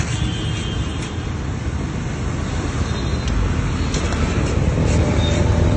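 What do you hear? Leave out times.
Steady road traffic rumble, with a few faint sharp cuts of a knife trimming the husk of a green coconut.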